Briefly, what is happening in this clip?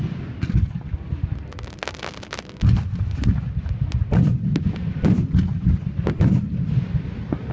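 Aerial firework shells bursting in quick succession.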